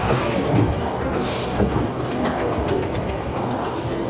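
Escalator running: a steady mechanical rumble with rapid light clicking.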